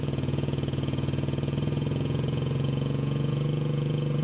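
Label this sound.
dirt bike engine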